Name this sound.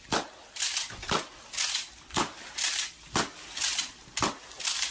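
cracking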